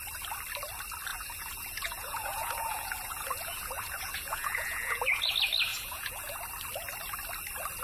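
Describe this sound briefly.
Small stream trickling and babbling steadily.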